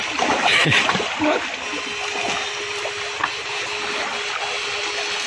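Water moving and sloshing in a shallow river, with a loud sudden impact about half a second in and a single sharp click a little after the middle. A faint steady hum sets in about one and a half seconds in.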